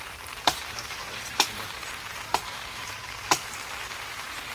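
Chopping at wood with a hand blade: four sharp strikes, evenly spaced about once a second, over a steady background hiss.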